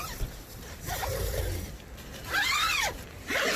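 Door zipper of a Backcountry Xanadu 2P tent being pulled open in a few quick strokes, each a short buzz that rises and falls in pitch with the speed of the pull.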